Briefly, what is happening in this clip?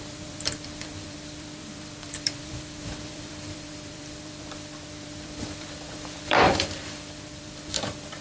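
Light scattered clicks and taps of small tools and clarinet keywork as a key that moves too easily is adjusted to make it stiffer.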